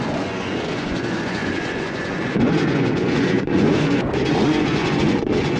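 A pack of two-stroke motocross bikes revving together while lined up for the start, with many engine notes rising and falling over one another. The revving gets louder about two seconds in.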